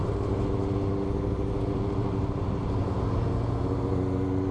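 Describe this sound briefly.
Sport motorcycle engine running on the move, heard close up with wind rush.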